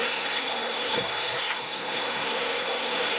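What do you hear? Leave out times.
Shop vacuum running steadily with a constant motor whine as its hose sucks styrofoam packing beads off a wooden clock case.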